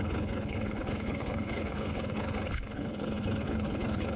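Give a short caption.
Dirt bike engine running steadily under the rider on a wooded trail.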